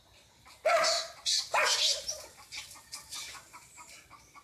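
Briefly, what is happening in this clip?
A dog barking at a ferret.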